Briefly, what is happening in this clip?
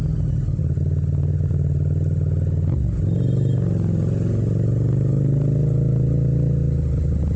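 Yamaha MT-07's 689 cc parallel-twin engine running at low road speed.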